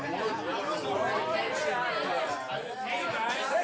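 Several people talking over one another: overlapping conversational chatter with no single clear voice.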